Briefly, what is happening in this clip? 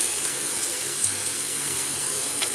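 Onion, ginger and garlic spice paste sizzling with a steady hiss in an aluminium kadai, fried down until the oil separates.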